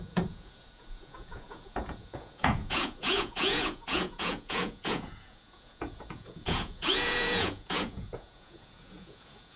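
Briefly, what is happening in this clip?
Cordless drill driving screws into wooden boards in several short whirring bursts, with knocks and clatter of wood being handled in between.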